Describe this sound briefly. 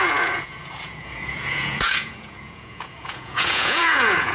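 Impact wrench spinning out the valve body bolts of a Daihatsu Xenia automatic transmission: about four short bursts, each winding down in pitch as it lets off. Sharp single clicks of metal on metal come between the bursts.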